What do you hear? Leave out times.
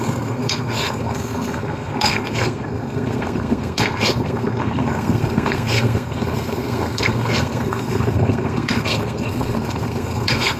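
Sugar syrup bubbling and sizzling in a metal pan as it soaks into a baked bread dessert, with scattered sharp clinks of a metal spoon against the pans.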